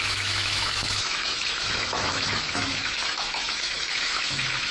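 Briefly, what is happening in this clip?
Chicken pieces deep-frying in hot oil in an iron kadai, giving a steady sizzle, with a low hum under it for most of the time.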